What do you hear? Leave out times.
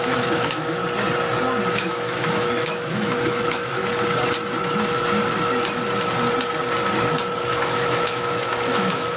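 Homemade envelope-gluing machine running: a steady motor whine with two held tones, and its mechanism clicking at an even rhythm.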